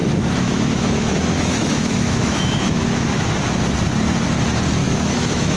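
Steady rumbling, rushing vehicle noise with wind buffeting the microphone, even throughout with no distinct events.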